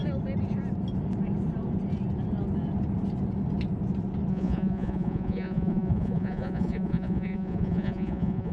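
Steady, loud airliner cabin noise in flight: a constant low drone with a hum in it that never lets up.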